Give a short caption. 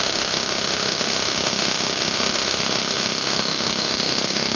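Motorcycle engine running steadily at an even speed, driving a directly coupled centrifugal water pump under load.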